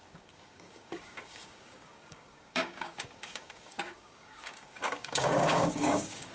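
Small clicks and knocks of a pupil handling his belt, then a loud scrape a little over four and a half seconds in as a school chair is pushed back over the floor when he stands up.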